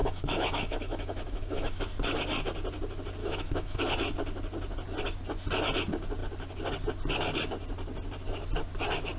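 Fine steel nib of a HongDian 6016 fountain pen writing quick cursive on paper: a run of short, irregular scratches, one per stroke. This is the tooth and feedback of the nib on the page, with ink flowing freely.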